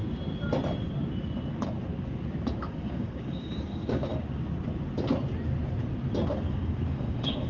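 Metal ladle scraping and clanking against a large wok as food is stir-fried and tossed, about once a second, over a steady low roar.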